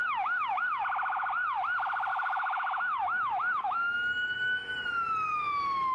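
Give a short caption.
Emergency vehicle sirens on a response run: a slow wailing siren gliding down and up.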